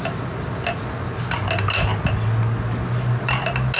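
A metal fork clinking and scraping against a plate as boiled eggplant is peeled and pressed: a few light clinks, the loudest about two seconds in and near the end, over a steady low hum.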